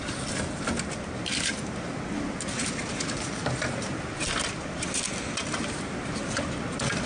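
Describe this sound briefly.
Rice being washed in a large metal pot: water runs and splashes over the grains, and hands stir and rub the wet rice in the water.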